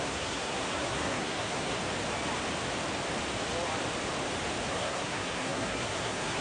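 Waterfall pouring over rocks: a loud, steady rush of water that never lets up, with faint voices of people beneath it.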